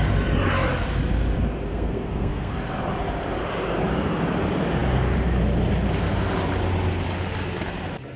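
Wind buffeting the microphone of a handlebar-mounted action camera on a moving bicycle, with the hiss of tyres on a wet road. The rumble falls away near the end as the bike slows to a stop.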